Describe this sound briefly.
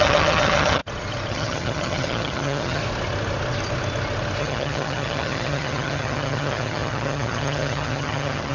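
Tractor engine running steadily.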